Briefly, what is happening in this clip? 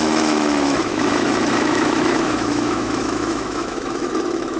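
Honda ATC185S three-wheeler's single-cylinder four-stroke engine running as it rides along.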